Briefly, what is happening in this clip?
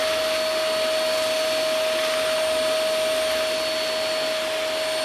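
Eureka Forbes Quick Clean DX 1200-watt canister vacuum cleaner switching on.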